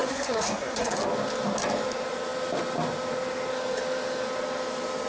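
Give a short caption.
TIG welding arc on steel car body sheet metal, a steady buzzing hum.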